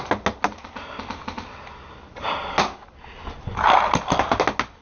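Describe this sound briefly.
Paintball markers firing.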